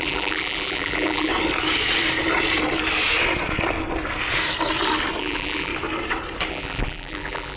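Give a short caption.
Milk squirting in quick streams from a cow's teats into a steel bucket already holding milk, during hand milking.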